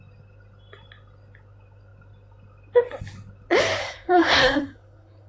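A woman's two loud, breathy vocal outbursts in quick succession, each under half a second, about three and a half seconds in, after a small sharp sound a second earlier. A faint steady hum runs underneath.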